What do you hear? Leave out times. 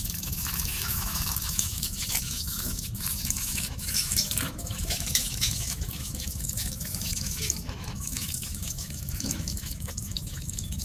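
A thin stream of water splashing onto soil in a plastic pot: a steady hiss of spatter with many quick small splashes, as the soil fills up with water.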